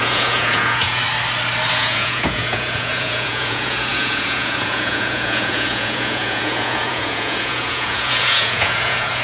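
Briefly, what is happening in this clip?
Vacuum cleaner running steadily, sucking up clumps of dog hair from a hardwood floor. Its rushing suction swells and eases as the nozzle is moved about, with a couple of sharp clicks along the way.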